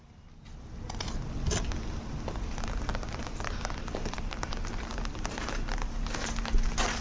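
Rain falling close by, heard as a dense stream of small drop ticks that sets in abruptly about a second in and then holds steady.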